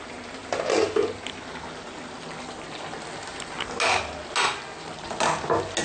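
Perforated steel spatula scraping and clinking against a stainless steel kadai while stirring thick wheat rava upma, a few short strokes, the loudest about three and a half and four and a half seconds in.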